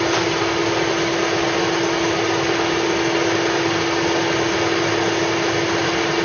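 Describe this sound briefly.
Heavy machinery running steadily with a constant mechanical noise.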